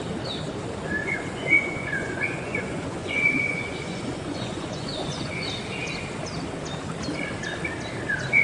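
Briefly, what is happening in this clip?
Several songbirds chirping and whistling over the steady rushing of a flowing stream.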